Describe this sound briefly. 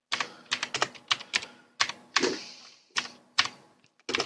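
Typing on a computer keyboard.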